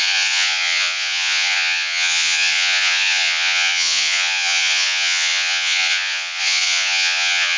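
A flock of corellas screeching as they fly overhead, many overlapping calls forming a dense, unbroken chorus that swells and eases.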